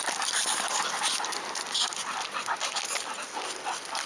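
Dog panting, with irregular scuffs and clicks over it.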